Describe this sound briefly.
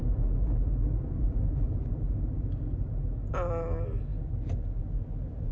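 Steady low road and engine rumble inside a moving car's cabin.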